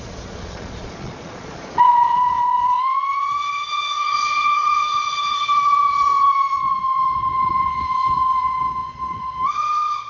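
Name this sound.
steam whistle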